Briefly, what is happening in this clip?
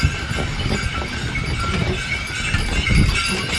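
Horse-drawn sleigh on the move: a team of two horses' hooves clopping in snow, with the harness sleigh bells jingling.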